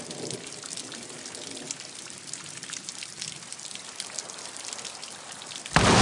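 Steady rain falling on foliage, with many distinct drops ticking through it and a low rumble in the first second or two. At the very end a loud crack of thunder breaks in suddenly.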